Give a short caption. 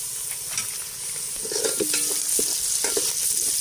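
Chopped onions and green chillies sizzling as they fry in oil in an aluminium pot, with a metal ladle scraping and knocking against the pot as they are stirred.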